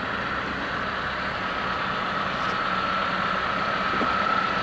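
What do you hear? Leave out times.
Gehl telehandler's diesel engine running steadily, with a steady high whine over it and a few brief clicks.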